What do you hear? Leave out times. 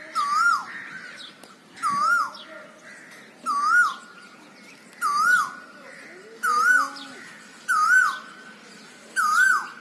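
Male Asian koel calling.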